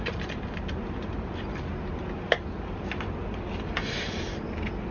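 Small cardboard-and-plastic package handled by hand: light clicks and crinkles, a sharp snap about two and a half seconds in and a brief rustle about four seconds in, over a steady low outdoor rumble.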